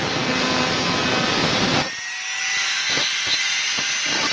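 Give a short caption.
Electric angle grinder cutting through a steel coil spring from a brake vacuum servo, shortening it by about a quarter.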